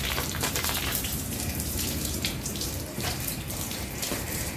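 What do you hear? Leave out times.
Water from a hose spraying onto a bare aluminium bicycle frame, splashing off it and running onto the ground in a steady hiss.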